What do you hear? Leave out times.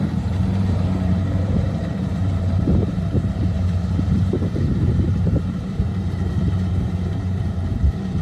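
Kubota DC-70 Plus combine harvester running under load as it cuts and threshes rice.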